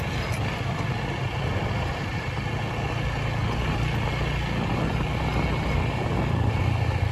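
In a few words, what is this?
vehicle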